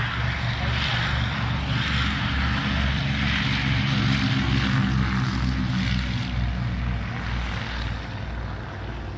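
Avro Anson's twin Armstrong Siddeley Cheetah radial engines at takeoff power, with a steady throb as the aircraft runs along the grass and lifts off. The sound peaks as it passes about four and a half seconds in and fades as it climbs away.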